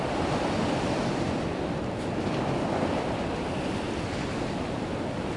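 Ocean surf breaking and washing onto the shore: a steady rush of waves.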